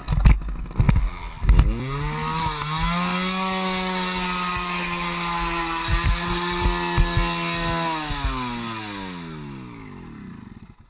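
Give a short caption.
Sherco 2.9 trials motorcycle's two-stroke engine: a few throttle blips among clattering knocks.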